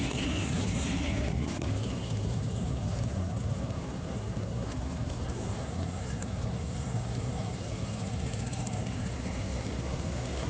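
Engine of a Yanmar AP4 rice transplanter running steadily, a low even hum. A couple of sharp knocks about one and a half seconds in.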